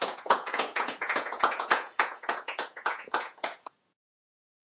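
Brief hand clapping: irregular sharp claps, about four or five a second, stopping about four seconds in.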